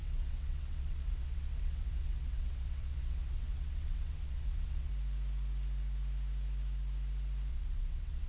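Steady low electrical hum in the recording, a constant drone with a fainter higher overtone, typical of mains hum picked up by the microphone or sound card.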